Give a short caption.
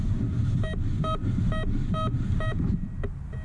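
Garrett GTA 1000 metal detector giving repeated short beeps, all at one pitch, often in quick pairs as the coil is swept back and forth over a buried target. A constant low rumble runs underneath.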